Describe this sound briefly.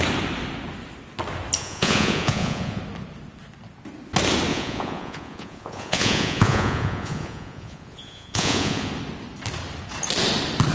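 A volleyball being struck and passed on a hardwood gym court.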